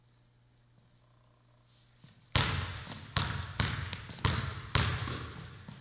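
Basketball dribbled hard on a hardwood gym floor: about six sharp bounces starting about two and a half seconds in, each ringing out in the echoing gym, with a brief shoe squeak on the court in the middle. Before the dribbling only a faint low hum.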